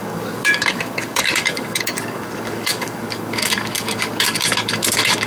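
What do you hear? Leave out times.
Small metal hardware clicking and clinking against an aluminium solar racking rail as it is undone by hand.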